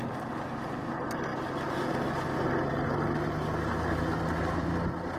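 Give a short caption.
Engine of a vehicle towing a skateboarder on a rope, running steadily with road noise and slowly getting louder as it picks up speed.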